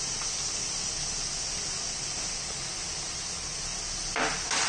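Steady faint hiss, then near the end two sharp knocks about a third of a second apart: a wooden spoon striking a glass mixing bowl while stirring a dry breadcrumb and cheese mixture.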